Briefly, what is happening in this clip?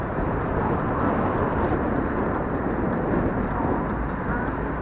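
Electric scooter riding along city pavement.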